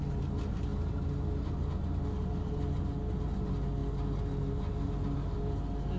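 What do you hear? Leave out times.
Steady low drone of heavy diesel engines heard from inside a silage truck's cab as it keeps pace with a John Deere 5830 self-propelled forage harvester chopping corn.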